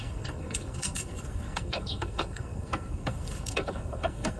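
Ratchet wrench clicking in short, irregular strokes as a front control arm bolt is worked loose, with a sharper click near the end, over a low steady rumble.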